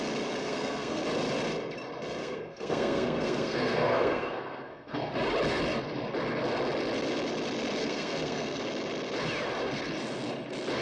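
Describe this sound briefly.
Film battle soundtrack: sustained rapid fire from a belt-fed machine gun mixed with other gunshots, dense and almost unbroken, with a few short breaks.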